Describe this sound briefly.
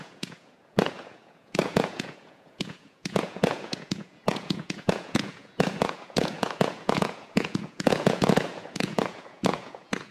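Fireworks going off in rapid succession.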